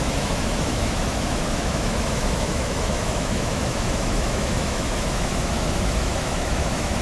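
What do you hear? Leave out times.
Steady rush of floodwater pouring over a submerged concrete causeway on a river in spate.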